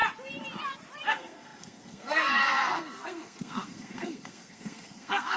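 Men shouting short calls to drive a pair of yoked bullocks as they run, with one long loud shout about two seconds in.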